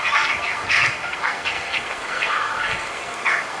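Birds chirping: many short, quick high calls, several a second and overlapping.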